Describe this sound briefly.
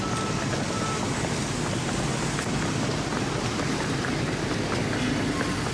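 Steady wind noise buffeting the microphone over the hum of street traffic, with motorbikes and cars passing.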